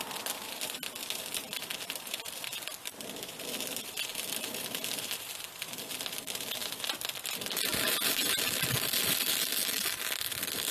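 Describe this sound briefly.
Charcoal fire in a small brick forge crackling.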